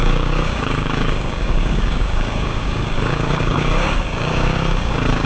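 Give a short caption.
Dirt bike engine revving up and easing off again and again while riding a rough trail, heard close up from on the bike, with a few sharp knocks and clatter from the bike over bumps.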